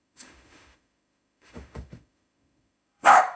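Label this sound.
dog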